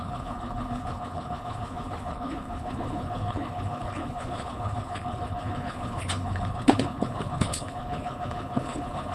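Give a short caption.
A steady machine hum with a fast, even flutter, like a small motor running.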